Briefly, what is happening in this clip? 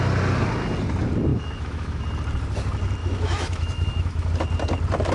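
Snowmobile engine running and changing pitch as it is worked.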